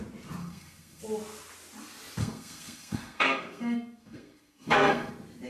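Heavy clawfoot bathtub being pivoted by hand on a wooden floor: a low knock partway through and a sharp, loud thump near the end. Short mumbled words and effort noises from the people lifting it come in between.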